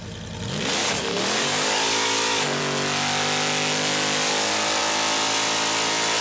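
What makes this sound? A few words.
car engine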